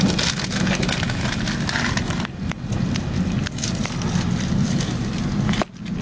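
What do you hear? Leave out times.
Running noise of an ICE 1 high-speed train heard from inside a passenger car: a steady low rumble of wheels on track.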